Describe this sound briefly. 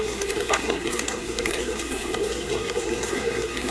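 Shih Tzu puppies lapping and smacking soft, soaked puppy food from a bowl: a steady run of quick wet clicks over a steady hum.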